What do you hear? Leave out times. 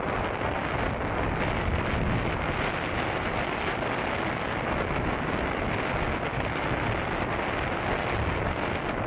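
Steady wind buffeting the microphone over rushing water and choppy waves, heard from a boat moving at speed, with gusts of low rumble.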